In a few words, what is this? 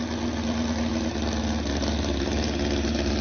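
motorcycle engine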